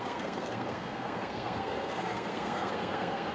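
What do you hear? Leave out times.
Ride-on miniature railway train running along the track: a steady rolling noise of small wheels on rails, with a faint steady high whine running through it.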